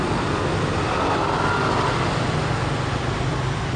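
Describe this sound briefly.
Diesel locomotive hauling fuel tank wagons, rolling slowly with a steady low engine rumble.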